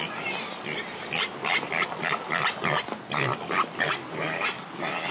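Piglet giving a rapid run of short, sharp grunts, about three a second, starting about a second in.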